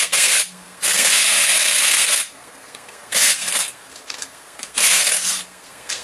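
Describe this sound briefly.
Impact wrench hammering lug nuts off a truck's front wheel in four bursts.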